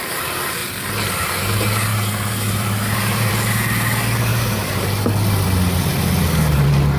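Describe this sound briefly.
Garden hose spray nozzle jetting water against the underside of a lawn mower deck, a steady hiss with a few sharp clicks.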